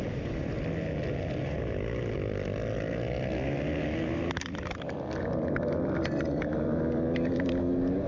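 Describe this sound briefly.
2020 KTM 250 four-stroke motocross bike's single-cylinder engine revving up and falling off again and again as the rider accelerates, shifts and rolls off around the track.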